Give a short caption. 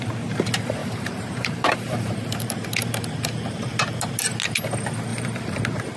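Irregular metallic clicks and clinks of a wrench and battery terminal hardware being handled at a car battery, over a steady low hum.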